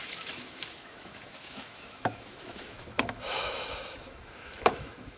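Sharp knocks and clicks, about five spread out, with a stretch of rustling about three seconds in, heard right after a bow shot at a whitetail deer.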